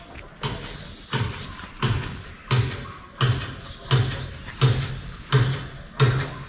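Footsteps walking at a steady pace on paving: about eleven dull steps, a little under one and a half a second.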